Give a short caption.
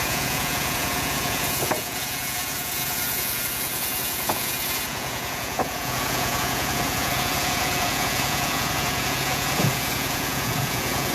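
Homemade band sawmill running steadily while teak is sawn into boards, with a few sharp knocks as timber is handled on the carriage.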